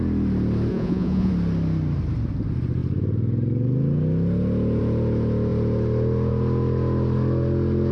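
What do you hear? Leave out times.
Polaris Sportsman 850 ATV's parallel-twin engine through an MBRP aftermarket exhaust, revving hard and easing off again and again as it pushes through deep mud.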